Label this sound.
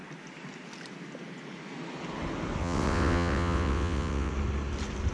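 wind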